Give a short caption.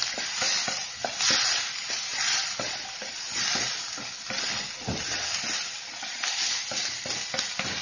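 Chopped onion, ginger and green chilli sizzling in hot oil in a frying pan while a spatula stirs them, clicking and scraping against the pan. The sizzle swells and fades over and over with the stirring strokes as the onion sautés toward translucent.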